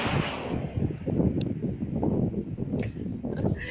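Wind buffeting a phone's microphone: a short hiss, then an irregular low rumble, with faint clicks of the phone being handled as it is turned around.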